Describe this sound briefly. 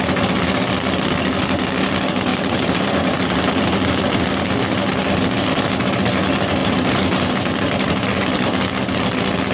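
Nostalgic nitro funny car's engine idling steadily and loudly, with no revving, while the car is warmed up with its body raised.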